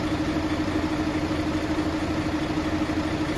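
Mercedes-Benz Actros truck's diesel engine idling steadily, with a constant low hum.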